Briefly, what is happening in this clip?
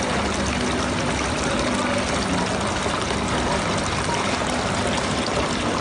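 Decorative rock fountain running: water spilling steadily from a spout and splashing into the basin below.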